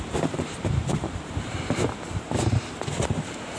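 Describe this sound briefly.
Footsteps crunching in snow.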